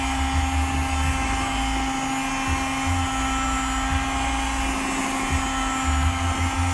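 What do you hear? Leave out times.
Proctor Silex electric hand mixer running steadily as its beaters work through banana bread batter, with occasional dull bumps.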